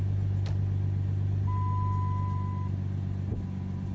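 Dodge Charger 2.7-litre V6 idling steadily while warming up, a new oil pressure sensor just fitted. A single click comes early on, and a thin steady high tone sounds for about a second in the middle.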